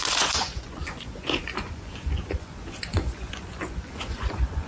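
A bite into a crunchy breaded chicken burger, a short crisp crunch at the start, followed by quiet chewing with faint scattered clicks.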